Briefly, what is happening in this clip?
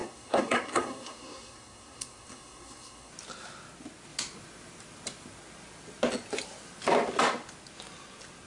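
Clicks and clatters of small plastic and metal parts as a car cassette player is taken apart by hand.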